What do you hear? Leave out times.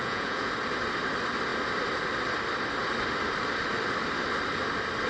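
Steady road noise of a moving vehicle.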